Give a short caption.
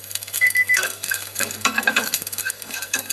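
Dried baby sardines (chirimen jako) being pan-toasted in a nonstick frying pan: a light sizzle and crackle, with frequent irregular clicks and scrapes of wooden chopsticks stirring against the pan.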